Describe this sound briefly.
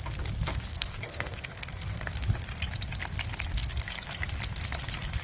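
A fish tail fried in hot oil in a pan on a portable gas stove.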